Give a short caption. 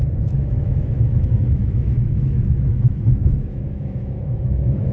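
Steady low rumble of a moving car's engine and tyres heard from inside the cabin, with no voices.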